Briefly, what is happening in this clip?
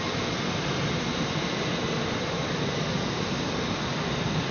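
Steady production-line machinery in a chlorinated polyethylene plant workshop.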